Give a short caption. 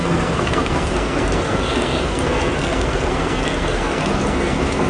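Water from a toy bathtub's battery-pumped shower streaming and splashing steadily into the plastic tub.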